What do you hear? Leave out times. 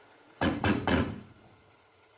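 Wooden spoon working in a non-stick pot of vegetables and quinoa, ending in a string of sharp knocks against the pot.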